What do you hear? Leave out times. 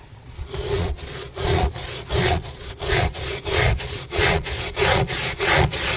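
Miniature brush scrubbing a wet, soapy carpet, its bristles rasping over the pile.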